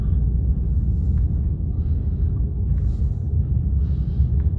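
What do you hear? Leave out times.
Steady low rumble and hum of a ferry's engines and machinery, heard inside a passenger lounge while under way.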